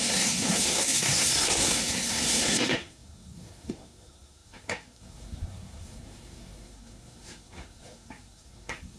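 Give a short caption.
Battery-and-neodymium-magnet train running through a bare copper wire coil: a loud, steady metallic rattle of the magnets scraping along the wire turns.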